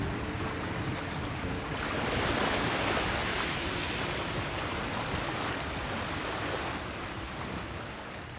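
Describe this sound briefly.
Small sea waves breaking and washing onto the shore.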